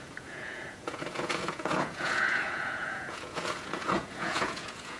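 Knife sawing and crunching through toasted garlic-bread crust, good and crunchy, with two sharp knocks about two seconds apart as cuts go through, and smaller clicks between.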